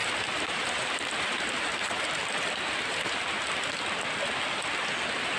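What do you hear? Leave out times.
Steady rain falling through trees, an even hiss, with scattered sharper ticks of single drops.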